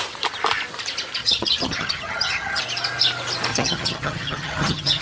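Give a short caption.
Ducklings peeping with many short high chirps while they splash and dabble in a shallow basin of water, with a couple of soft knocks.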